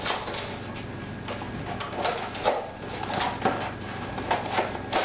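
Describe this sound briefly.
A cardboard box of dry lasagna sheets being torn open by hand, with irregular crackling, rustling and tearing of the packaging.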